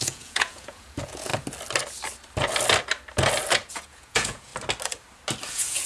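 Stiff cardstock panels slid, tapped and flexed on a tabletop, with clicks from a handheld adhesive tape gun. Irregular clicks and taps, with louder rustling bursts about two and a half to three and a half seconds in.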